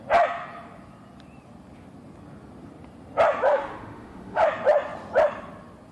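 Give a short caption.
Husky barking repeatedly at a deer, in quick groups of two or three sharp barks.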